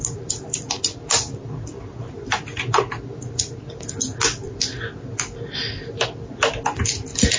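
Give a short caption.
Lego bricks being handled and pressed together: a rapid, irregular run of small plastic clicks and taps, with a couple of brief rustles.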